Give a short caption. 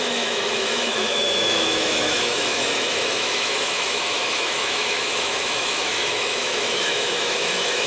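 Portable table saw running steadily, its blade ripping a long mahogany board lengthwise in one continuous pass.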